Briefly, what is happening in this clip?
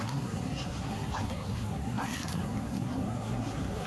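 Water sloshing and splashing as a man wades and lifts a cast net, heavy with fish and mud, out of muddy water.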